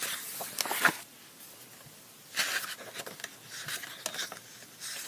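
Sheets of a scrapbook paper pad being lifted and turned by hand, the paper rustling and sliding in a few short bursts, with a sharp tap about a second in.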